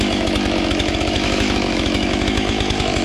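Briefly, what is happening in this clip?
Stihl MS 661 C-M two-stroke chainsaw running at full throttle, cutting into the trunk of a hard beech tree.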